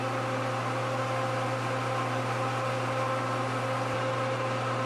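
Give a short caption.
Steady machinery drone.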